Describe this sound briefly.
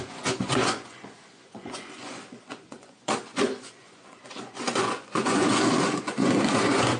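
Utility knife slicing through packing tape on a cardboard shipping box, with scattered scrapes, taps and rustles of the cardboard.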